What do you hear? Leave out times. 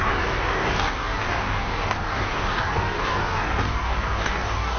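Sneaker footsteps crunching on a crushed-shell walkway, heard as faint scattered crunches over a steady low rumble.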